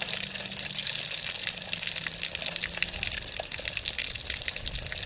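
Water from an outdoor tap pouring in a steady stream and splashing onto wet sand.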